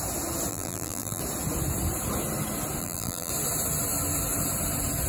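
Steam-hauled train running on the track below, a steady rumble with a hiss over it.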